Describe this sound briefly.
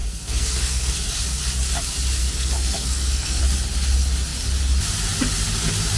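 Food sizzling as it fries in hot oil, a steady hiss over a low rumble, jumping abruptly in level several times.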